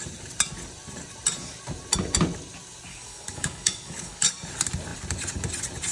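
Wire potato masher mashing cooked black beans in a stainless-steel saucepan, the metal masher clicking and knocking against the pan in an irregular run of strokes.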